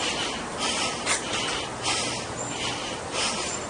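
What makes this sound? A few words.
breathing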